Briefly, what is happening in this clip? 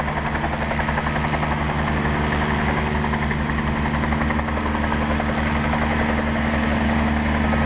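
Bell 47 G2 helicopter's six-cylinder Lycoming piston engine and rotor running steadily on the ground, an even drone at a constant pitch.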